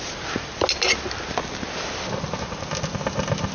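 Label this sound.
ferro rod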